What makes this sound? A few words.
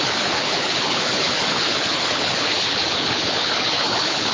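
rain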